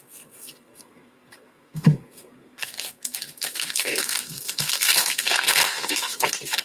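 A single thump about one and a half seconds in, then the foil wrapper of a Topps Gypsy Queen baseball card pack being torn open and crinkled for about four seconds.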